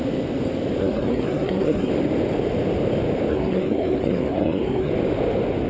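Steady wind rushing over the microphone of a camera mounted on a paraglider wing in flight, a loud, low rumbling noise.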